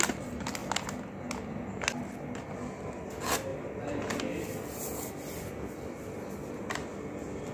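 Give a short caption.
Baby-wipes packs being handled.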